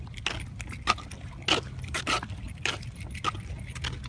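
Light metallic jingling in short clinks, a little under two a second, keeping a walking pace.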